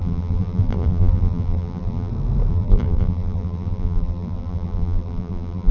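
Car driving along a narrow lane, heard from inside the cabin: a steady low rumble of engine and road noise, with a few light clicks about half a second in and again around two and a half seconds in.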